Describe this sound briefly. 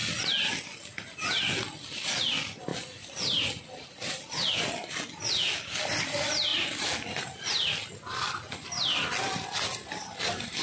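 A bird calling over and over outdoors.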